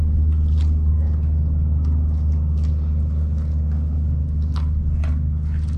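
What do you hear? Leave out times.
Greyhounds crunching frozen raw chicken pieces, bones and all: irregular sharp cracks and crunches over a steady low hum.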